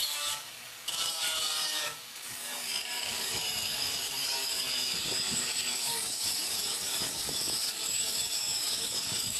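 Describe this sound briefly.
Angle grinder cutting through the steel of a riding-mower deck: a loud, high hiss of the disc on the metal over the motor's whine.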